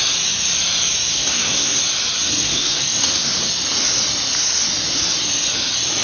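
Aerosol can of matte black spray paint spraying in one long, steady hiss that starts abruptly just after the beginning. The can is held at a distance to lay an even coat.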